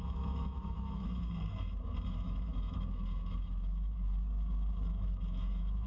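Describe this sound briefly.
Go-kart engine running at speed, its pitch rising and falling again and again as the kart accelerates down the straights and slows into the corners, over a heavy steady low rumble.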